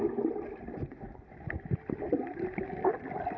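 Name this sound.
underwater bubbling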